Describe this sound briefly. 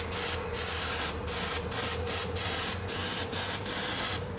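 Airbrush spraying pearl white paint in bursts of hiss: many short trigger pulses.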